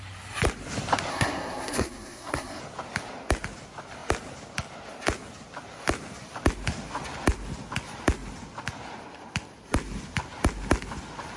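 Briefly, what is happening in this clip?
49-shot consumer firework cake firing in steady succession.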